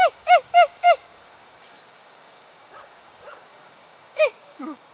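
English bull terrier puppies yapping in play: a quick run of four high yips at the start and another a few seconds later, then a few lower-pitched calls near the end.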